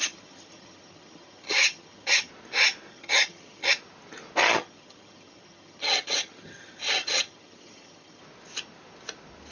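Hand sanding stick rasping across the freshly sawn edge of a plastic part from an Eduard 1:48 Spitfire kit, cleaning off the fluffy burrs left by the saw. About a dozen short strokes with pauses between them, fading to a few light scrapes near the end.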